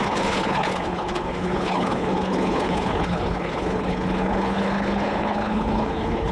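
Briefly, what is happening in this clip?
Land Rover Discovery 1's Rover V8 engine heard from inside the cabin, driving steadily over gravel.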